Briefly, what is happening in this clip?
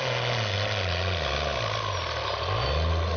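Peterbilt semi truck's diesel engine under full load pulling a sled, running at a steady high pitch.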